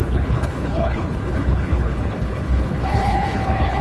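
Busy street ambience: a steady low rumble of city traffic and crowd chatter. Near the end comes one long, held, drawn-out voice.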